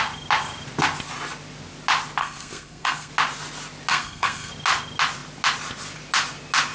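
Chalk tapping and scratching on a blackboard as capital letters are written: a run of short, sharp strokes, two or three a second, that stops shortly before the end.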